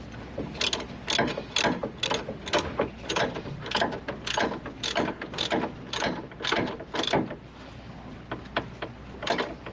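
Ratchet wrench clicking as it tightens a brake caliper bolt, in an even run of about two strokes a second for several seconds, then a few slower, fainter clicks near the end.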